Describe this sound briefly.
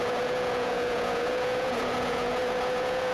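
Yamaha YZF-R6 inline-four sport bike engine heard from the bike itself, held at high revs under a steady rush of wind.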